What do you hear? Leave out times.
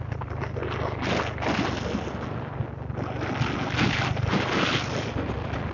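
Wind buffeting the microphone of a moving motorbike in irregular loud gusts, over the steady low drone of the motorbike's engine.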